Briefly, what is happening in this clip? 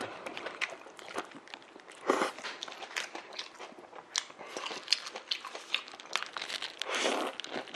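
Biting and chewing a Subway sandwich with lettuce: irregular crunches as the bread and vegetables are bitten and chewed.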